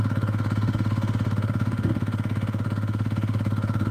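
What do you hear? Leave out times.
Diesel walk-behind tractor engine running steadily under load as it pulls a plough through soft soil.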